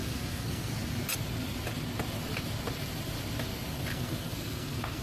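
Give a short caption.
Wooden spatula stirring chopped beetroot in a nonstick kadhai, with a few light taps and scrapes against the pan, over a steady rushing noise.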